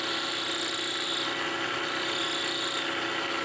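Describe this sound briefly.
Milling machine running steadily while a quarter-inch end mill cuts a radius into a metal part, with patches of high-pitched cutting noise coming and going over the steady machine hum.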